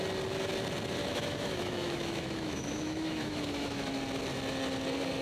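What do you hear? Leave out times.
Sport motorcycle engine heard from an onboard camera.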